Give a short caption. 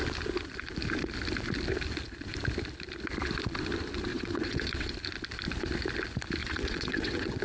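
Underwater sound picked up by a submerged camera on a coral reef: a steady bubbling, crackling water noise.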